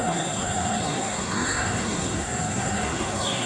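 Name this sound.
ambient noise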